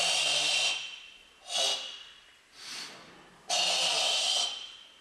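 Forceful controlled breathing of a karateka performing Sanchin kata: two long, hissing exhalations of about a second each, with short, sharp breaths between them.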